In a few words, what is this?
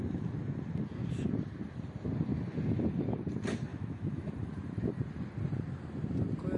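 dog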